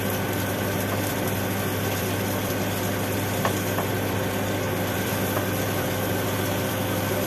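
Steady low machinery hum with an even hiss over it and one short click about three and a half seconds in.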